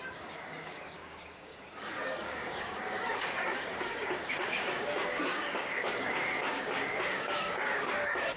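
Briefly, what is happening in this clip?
Many birds chirping and chattering together.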